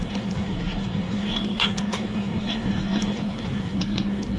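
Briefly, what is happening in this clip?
A kitten chewing and crunching food scraps, with the black plastic bin bag crinkling as it pulls at the food.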